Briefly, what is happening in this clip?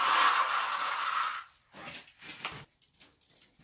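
Hand masonry work with concrete blocks and wet mortar.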